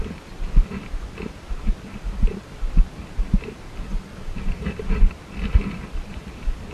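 Footsteps on a sandy dirt trail, with irregular low thumps and rustling from a carried camera jostling at each step.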